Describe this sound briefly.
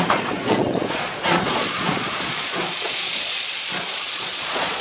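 JNR Class C11 steam locomotive venting steam: a loud, steady hiss, broken by a few short knocks.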